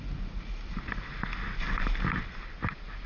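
Skis moving through deep powder snow: a low rustling hiss broken by a series of sharp clicks and knocks, the loudest about two and a half seconds in.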